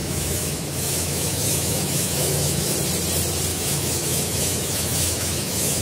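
A chalkboard duster rubbing across a chalkboard, wiping off chalk writing in repeated back-and-forth strokes: a soft scrubbing hiss.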